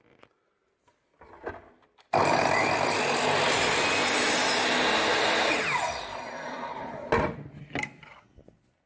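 Sliding miter saw switched on about two seconds in and cutting through a very small piece of wood held down with a stick. The motor is released and spins down with a falling whine, and a sharp knock and a few lighter knocks follow near the end.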